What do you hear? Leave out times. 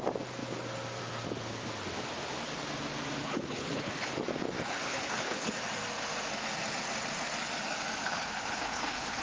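Volvo Penta 5.0GL V8 sterndrive engine in a runabout slowing from speed.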